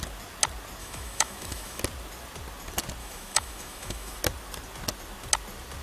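Sharp, irregular clicks of a computer mouse and keyboard, about one every half second to a second, as shortcuts are keyed and objects clicked, over a faint low hum.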